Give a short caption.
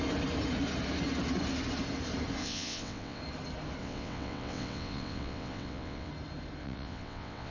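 A coal train's hopper cars rolling past with a heavy rumble and clatter.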